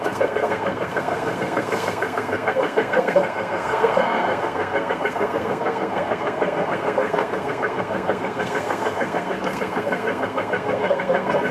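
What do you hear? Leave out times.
Hankyu 9300 series electric train running, heard from the front car.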